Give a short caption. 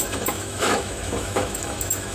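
A metal spoon stirring egg masala in a metal pot, with irregular clinks and scrapes against the pot's sides over a soft sizzle from the cooking masala.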